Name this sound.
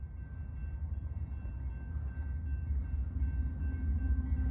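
train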